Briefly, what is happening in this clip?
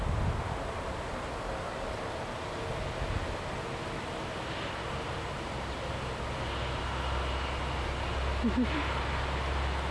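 Wind buffeting a handheld camera's microphone.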